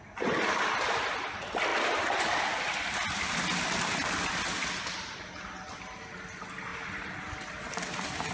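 Water streaming and splashing off a dog as it climbs out of a swimming pool, then the spray of the dog shaking its wet coat. The sound starts suddenly, eases after about five seconds, and swells again near the end.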